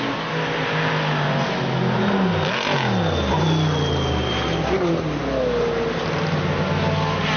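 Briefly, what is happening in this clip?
Racing cars passing at speed, among them the Shelby Daytona Cobra Coupe's V8. The engine notes climb through the revs and drop back sharply again and again, as at gear changes.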